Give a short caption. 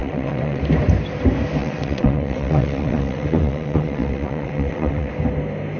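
Front-loading washing machine drum turning over a steady motor hum, with soapy water sloshing and shoes knocking against the drum.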